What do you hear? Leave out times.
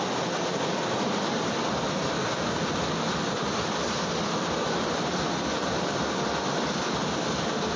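An engine running steadily, with indistinct voices behind it.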